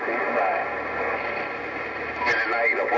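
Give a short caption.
A station's voice coming in over the HR2510 radio's speaker on 27.085 MHz, squeezed into a narrow telephone-like band and mixed with steady static hiss.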